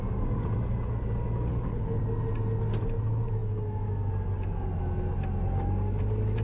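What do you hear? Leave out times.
Snow-clearing vehicle's engine running steadily under load. Late on, the engine speed sags briefly.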